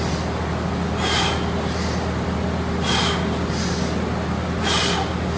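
A man breathing out hard and sharply, three times at even intervals of a little under two seconds: forceful exhales, one on each rise from a banded front squat.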